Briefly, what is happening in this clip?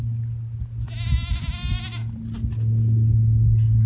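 Goat bleating.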